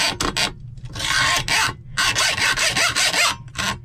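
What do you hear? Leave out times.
Rhythmic rasping strokes of hand-tool work.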